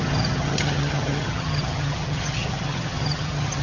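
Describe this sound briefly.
Insects chirping.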